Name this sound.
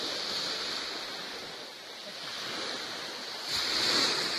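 sea waves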